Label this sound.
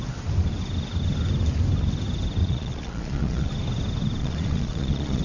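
frog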